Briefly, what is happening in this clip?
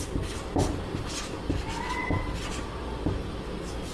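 Marker pen writing on a whiteboard: a run of short strokes and taps.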